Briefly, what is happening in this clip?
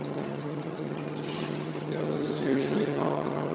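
Indistinct voices of workers talking in a large hall, in bursts, over a steady low hum, with a few sharp knocks.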